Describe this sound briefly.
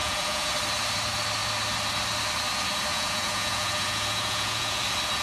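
C-5 Galaxy's TF39 turbofan engines running steadily on the ground: a steady jet whine over a broad rush.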